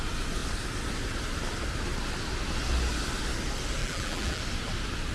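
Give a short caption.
Steady city street noise on a rainy day.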